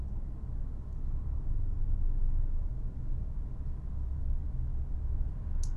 Narkūnai, Lithuania, in abandoned basement
some abandoned basement in the meadow. probably, many years ago there was homestead.